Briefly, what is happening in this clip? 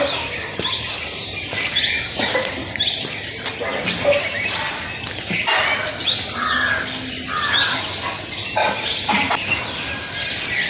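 Birds chirping, faint, in many short quick calls over a steady high hiss, with a couple of sharp knocks along the way.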